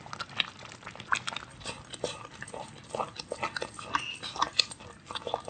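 Wooden spatula stirring thick broken-rice upma in a steel kadai as it cooks down in tamarind water, giving irregular wet pops, squelches and clicks.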